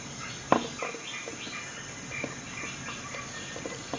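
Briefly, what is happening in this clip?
Scattered sharp clicks of a metal multitool and its small parts being handled.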